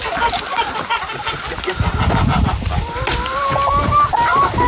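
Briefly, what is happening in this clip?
Domestic geese honking in runs of repeated calls, mixed with chickens clucking.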